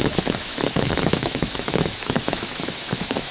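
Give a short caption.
Steady rain falling on an umbrella held just overhead.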